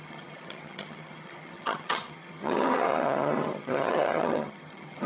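Glass mason jars filled with raw-packed sausage being handled on a countertop: two light clinks about one and a half seconds in, then three longer rubbing noises of about a second each as the jars are moved.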